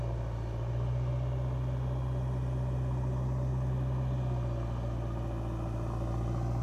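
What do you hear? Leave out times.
JCB 3DX Xtra backhoe loader's four-cylinder diesel engine working hard as the front loader bucket pushes into a pile of soil, a steady heavy drone.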